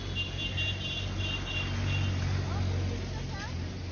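Steady low rumble of street traffic, with indistinct voices of passers-by in the second half.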